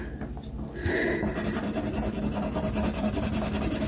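A light knock at the start, then a coloured pencil shading on paper from about half a second in: faint, quick, even back-and-forth scratching strokes.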